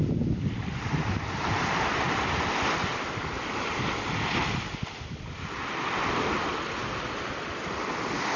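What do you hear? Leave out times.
Ocean surf breaking on a beach.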